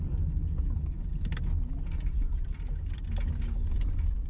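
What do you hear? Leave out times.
Car cabin at low speed: a steady low engine rumble, with the turn-signal indicator ticking and light rain tapping on the windshield.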